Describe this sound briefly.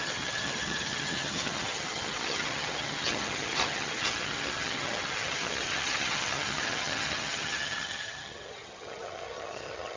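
Steady hiss of the 1912 Stanley Steamer Mountain Wagon's steam plant and burner, with a few clicks.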